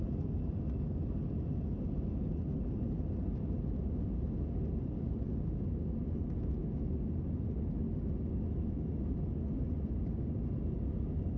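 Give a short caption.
Airbus jet airliner heard from inside the cabin on its takeoff roll: a steady low rumble of engines and runway.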